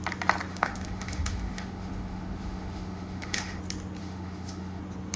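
Scattered soft clicks and rustles of fingers handling a silicone nose implant and its small plastic packaging, over a steady low hum.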